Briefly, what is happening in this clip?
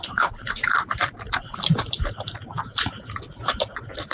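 Close-miked chewing and biting: an uneven run of short, sharp crunches and clicks as a mouthful of food is chewed, including bites into a raw green vegetable.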